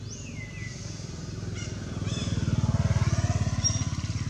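A vehicle engine passing by, growing louder to a peak about three seconds in and then easing off a little.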